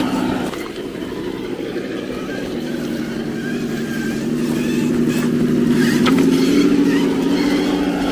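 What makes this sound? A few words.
RC truck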